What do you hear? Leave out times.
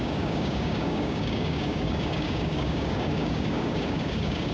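Homemade shaftless thresher running steadily, its wire-ring drum spinning with clumps of crop tumbling inside. It makes a loud, even, continuous machine noise with a low hum under it, never changing.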